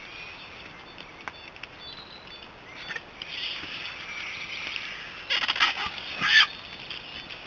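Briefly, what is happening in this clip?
Griffon vultures feeding at a carcass, with bird chirps throughout.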